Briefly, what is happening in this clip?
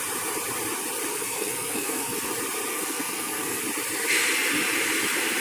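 Steady jet-turbine hiss with faint high whining tones from a parked airliner.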